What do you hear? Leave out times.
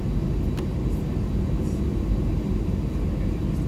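Steady low rumble inside the cabin of an Airbus A320 as it taxis, its jet engines at idle.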